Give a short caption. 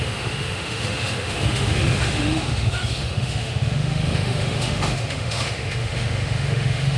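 Street-market ambience: a steady low engine rumble under background voices.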